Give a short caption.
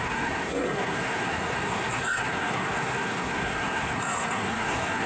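Steady rush of a fast, rocky river.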